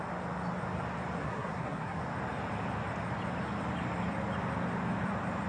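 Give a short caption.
Steady outdoor traffic noise from a highway.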